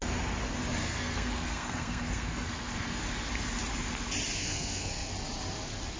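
Steady road-vehicle noise, with a faint engine hum in the first half; the hiss turns brighter about four seconds in.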